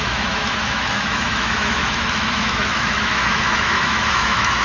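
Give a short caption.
HO scale model freight train rolling along the track, a steady rumble of its tank cars' wheels on the rails.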